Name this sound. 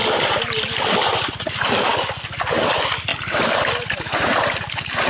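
water splashing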